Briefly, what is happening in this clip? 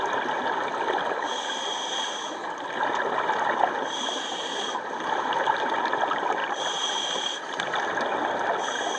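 A scuba diver breathing through a regulator underwater.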